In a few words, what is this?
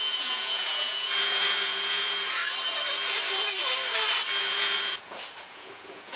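power tool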